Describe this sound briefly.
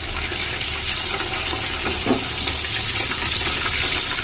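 Fish pieces shallow-frying in hot oil in a kadai, a steady dense sizzle, with a few sharp clinks of a metal slotted ladle against the pan as they are turned.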